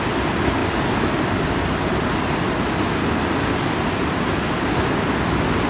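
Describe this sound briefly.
Steady wash of ocean surf breaking on a reef, an even rushing noise with no separate crashes.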